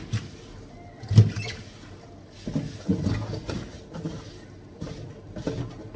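Wet cloth wiping the inside walls of an oven, rinsing off cleaner foam: irregular rubbing strokes with soft knocks, the loudest about one and a half seconds in.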